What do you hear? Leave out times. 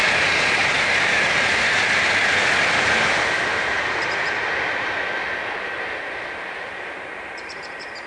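Tokaido Shinkansen bullet train passing at speed, a loud rushing noise with a steady high hiss.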